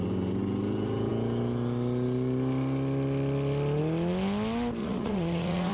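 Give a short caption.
A tuned performance car accelerating hard through the gears in a street race.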